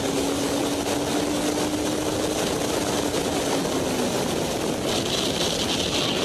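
Steady wind rush and engine drone from a motorcycle riding at highway speed, picked up by its on-board camera. A faint steady tone fades out about four seconds in, and a brighter hiss joins about five seconds in.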